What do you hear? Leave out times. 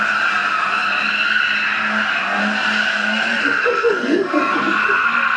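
BMW E30 325is doing donuts, its rear tyres squealing continuously on pavement over its straight-six engine held at steady revs.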